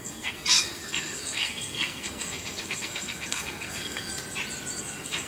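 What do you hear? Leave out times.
Wild birds calling: many short chirps and sharp whistled notes, scattered irregularly and now and then several together, over a faint steady background hiss.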